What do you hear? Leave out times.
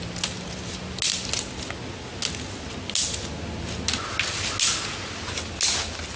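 Dry dead sticks snapped by hand for firewood.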